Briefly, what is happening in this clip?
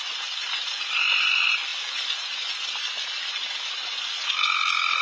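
Loud frog chorus around a pond: a dense, steady din of calling.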